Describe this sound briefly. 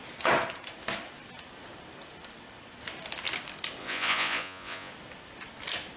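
Baking parchment crinkling and rustling in irregular spurts as hands press dough shapes through it onto a baking tray and peel it back.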